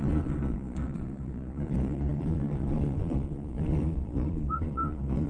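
Inside a moving car: a steady low rumble of engine and tyres on the road. Two short high beeps sound about four and a half seconds in.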